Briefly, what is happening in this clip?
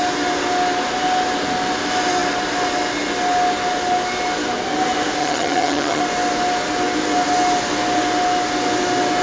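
A steady whirring drone with a constant high hum over it, unchanging throughout and covering any voices from the stage.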